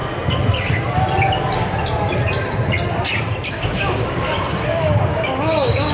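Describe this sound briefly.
Basketballs bouncing on a hardwood gym floor amid a steady babble of many voices, echoing in a large hall.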